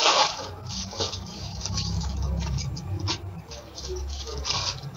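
Trading cards and their packaging being handled close to the microphone: irregular soft rustles and light taps, with a low rumble partway through as a hand moves near the mic.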